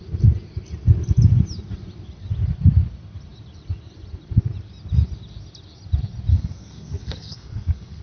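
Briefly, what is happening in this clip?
Irregular low rumbles from wind gusting across the microphone, with faint bird chirps high above them.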